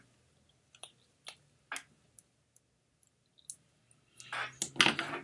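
Scattered small clicks of lips smacking and parting over freshly applied liquid lip paint, followed near the end by about a second and a half of louder rustling and scuffing.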